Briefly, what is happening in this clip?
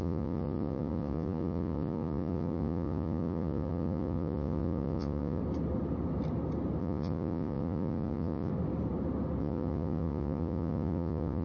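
Steady engine and airflow drone of an Airbus A320-214's CFM56-5B engines, heard from inside the passenger cabin, with a constant hum and no change in level.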